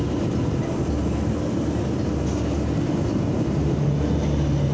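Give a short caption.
A NABI 45C-LFW natural-gas city bus in motion, heard from inside the cabin: steady engine and road rumble.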